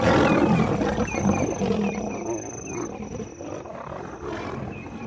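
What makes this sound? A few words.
lion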